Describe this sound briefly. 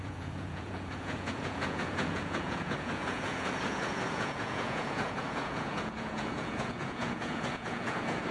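Durango & Silverton No. 493, a K-37 class 2-8-2 steam locomotive, drifting slowly toward the listener with a steady rush of steam and running noise.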